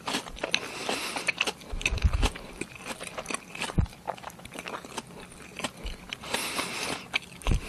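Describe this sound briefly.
Close-miked chewing of a crisp pan-fried ragworm pancake (jeon), cooked until partly charred.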